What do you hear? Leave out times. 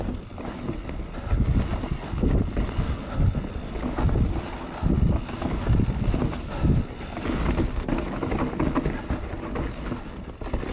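Mountain bike riding down a bike-park trail: tyres on dirt and the bike rattling and knocking over bumps, over a continuous low rumble, swelling and easing in loudness.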